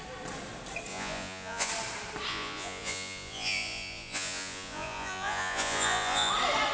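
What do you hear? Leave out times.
Badminton play in a sports hall: irregular sharp pops of rackets striking the shuttlecock and many short, high squeaks of court shoes on the floor, with voices carrying in the reverberant hall.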